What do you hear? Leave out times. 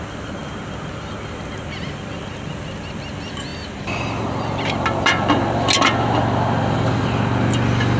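A few short bird calls.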